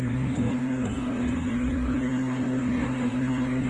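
Cat 320D excavator's diesel engine and hydraulics running steadily, heard from inside the cab, with a constant droning tone over a low hum. The flow-limitation solenoid fault has been cleared and the engine holds its running speed without stalling.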